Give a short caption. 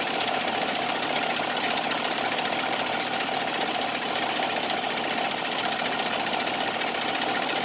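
Diesel truck engine running steadily at a constant speed. Trash in the fuel tank's pickup tube is restricting its fuel supply, so the supply-side vacuum reads far too high and the fuel pressure drops.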